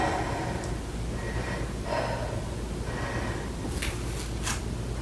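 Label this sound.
breathing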